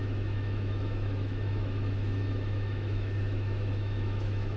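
John Deere 6110R tractor's diesel engine pulling a PTO-driven New Holland disc mower through a hayfield, heard from inside the cab as a steady, unchanging low drone. The engine is held at PTO speed in standard 540 mode while the mower cuts.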